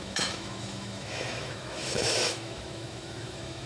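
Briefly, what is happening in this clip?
A metal spoon clinking on a steel plate and glass bowl as diced mango is scooped and dropped into a dessert: scattered light taps and clinks.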